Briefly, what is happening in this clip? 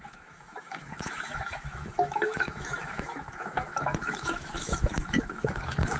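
Underwater sound picked up by a camera below the surface.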